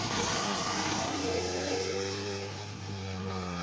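Turbocharged Chevrolet 4.3 V6 truck engine held at high revs, loud and nearly steady, with a slight sag in pitch about two and a half seconds in.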